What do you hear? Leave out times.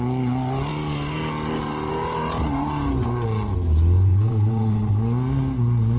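Four-wheel-drive off-road vehicle's engine revving hard as it climbs a steep dirt slope, its pitch rising and falling again and again.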